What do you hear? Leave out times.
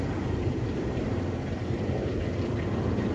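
Jet airliner's engines overhead, a steady low rumble.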